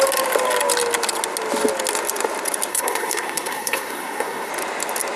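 Light clicks and taps of plastic and metal blaster parts being handled and seated into a plastic shell half: the barrel and plunger tube of a foam-dart blaster kit being pressed into place.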